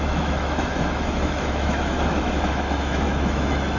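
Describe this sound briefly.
Freight train's open wagons rolling past at steady speed: continuous wheel-and-rail rumble.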